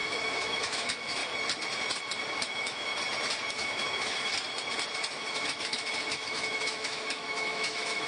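Chili optical colour sorter running: a steady mechanical noise with a constant high whine and fast, irregular clicking.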